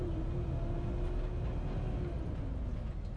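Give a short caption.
Kenworth T680 semi truck heard from inside the cab while driving.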